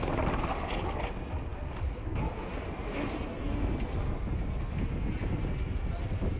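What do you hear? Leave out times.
Wind rushing over an action-camera microphone while a downhill mountain bike rattles over rough paving, its tyres and frame giving a dense run of small knocks.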